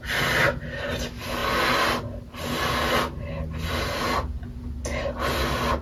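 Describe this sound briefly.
A person blowing by mouth onto wet acrylic paint on a canvas to push it into thin tendrils.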